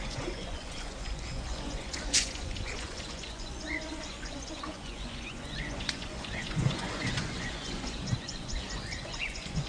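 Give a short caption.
African savanna elephants bathing in a muddy river.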